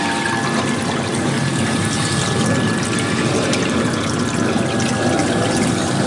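Water steadily pouring and trickling into a garden koi pond.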